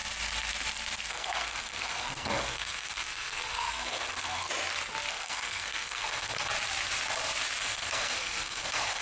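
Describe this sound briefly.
Pork skin cracklings sizzling steadily in a hot pan with their fish-sauce seasoning.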